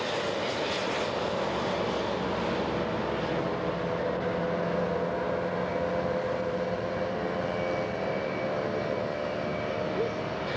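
Jet airliner landing: steady jet engine noise with a whine of several tones that drops slightly in pitch about eight seconds in.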